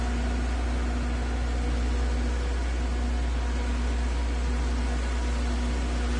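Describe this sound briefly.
Diesel generator set running steadily: a constant low engine drone with a hum.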